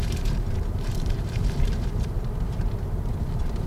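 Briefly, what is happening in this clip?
Car driving along a road, heard from inside: a steady low rumble of engine and tyres.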